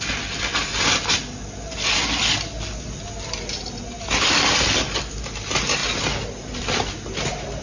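Aluminium foil crinkling and tearing as it is cut and pulled open over a metal baking tray, in several short bursts, the loudest about halfway through.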